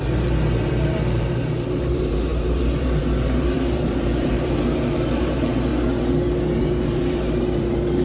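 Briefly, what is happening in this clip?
Steady low rumble and hum of a shop's background noise, with no distinct events standing out.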